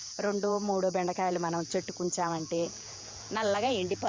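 Steady, high-pitched chirring of crickets throughout, under a woman's voice speaking for most of the time.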